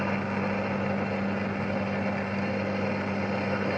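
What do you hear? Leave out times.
Steady low mechanical hum.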